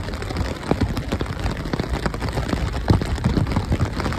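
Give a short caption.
Heavy rain falling on a clear plastic umbrella held just over the microphone: a steady hiss dotted with many sharp drop ticks.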